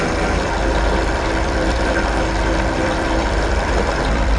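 A catamaran's engines running steadily, an even low hum with a few faint steady tones.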